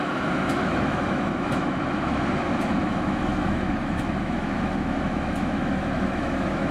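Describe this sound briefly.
Diesel engines of heavy road-building machines, a motor grader and a LiuGong single-drum road roller, running steadily as they work a dirt road bed.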